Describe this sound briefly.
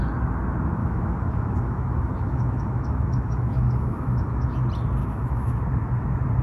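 Small birds chirping in short, repeated high notes over a steady low rumble.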